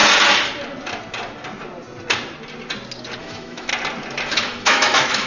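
Coin pusher arcade machine: a loud clatter of coins at the start and again near the end, with scattered metallic clicks and the pusher mechanism running quietly in between.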